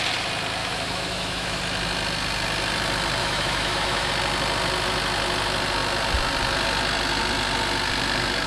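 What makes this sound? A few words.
car engine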